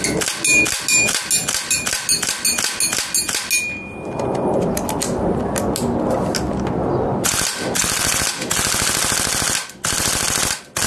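Daytona Gun FAL airsoft rifle firing: a string of single semi-auto shots, each with a short ring, then after a spell of steady rushing noise, several full-auto bursts near the end.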